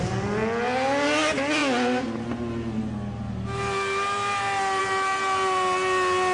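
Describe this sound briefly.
Sport-bike engines at full throttle.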